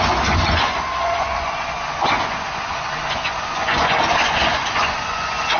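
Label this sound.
garbage truck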